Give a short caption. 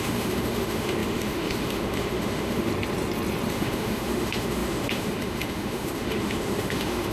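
Stuffed zucchini boats frying in butter in a stainless steel skillet: a steady sizzle with scattered small crackles and pops.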